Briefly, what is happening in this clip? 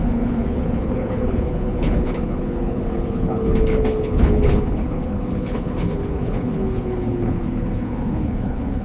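Cabin noise inside a moving battery-electric city bus.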